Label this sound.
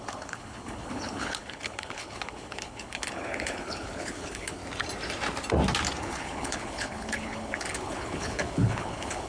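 birds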